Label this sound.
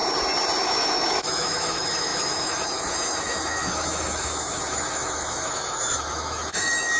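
circular saw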